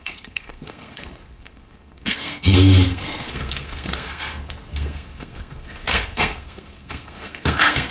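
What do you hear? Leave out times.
Handling noises from a person moving with a crutch: rustling and small clicks, two short strained vocal sounds, and sharp knocks.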